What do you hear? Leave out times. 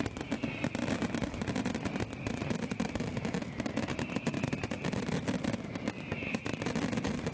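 Professional fireworks display in a dense, continuous barrage: a rapid, unbroken crackle of shell bursts and launches with no pause.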